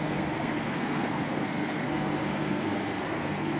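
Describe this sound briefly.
Steady machinery drone at a drilling rig.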